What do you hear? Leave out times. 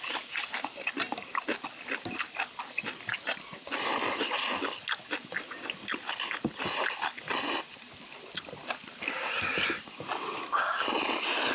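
Two people eating noodles with chopsticks, with several loud slurps of noodles and steady chewing and small mouth clicks in between.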